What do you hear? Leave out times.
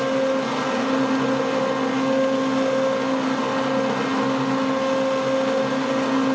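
Handheld stick blender running steadily with a constant motor hum, its head submerged in cream soap batter being blended toward trace.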